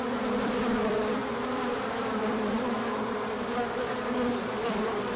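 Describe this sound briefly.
Many honey bees buzzing around a hive that is open for inspection: a dense, steady hum that swells a little now and then.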